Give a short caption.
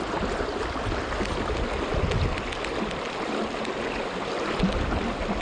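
A fast, shallow river current rushing steadily over a stony riffle.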